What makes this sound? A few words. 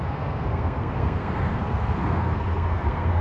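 vehicle engine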